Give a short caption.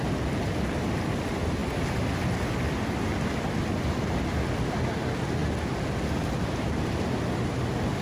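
Ocean surf breaking and washing steadily over a rocky shore, with some wind on the microphone.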